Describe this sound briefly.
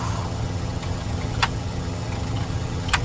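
Steady electrical hum with scattered computer-keyboard keystrokes.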